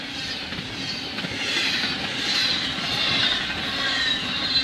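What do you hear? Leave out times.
Intermodal freight cars rolling past at speed: a steady rumble of steel wheels on rail with a high wheel squeal running through it.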